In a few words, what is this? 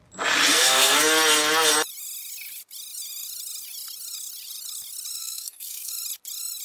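die grinder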